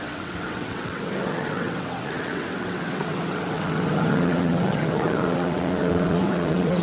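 A motor hums at one steady pitch and grows louder about four seconds in.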